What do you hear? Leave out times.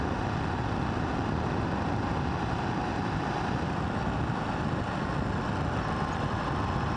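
Ural sidecar motorcycle's flat-twin engine running steadily at road speed, with wind and road noise. A faint pitch in the engine note drifts slightly up and down as the speed changes.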